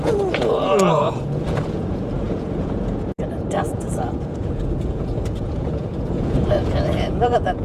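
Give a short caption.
Cabin noise of a 4WD driving fast over gravel corrugations: a steady, dense rumble of tyres and engine.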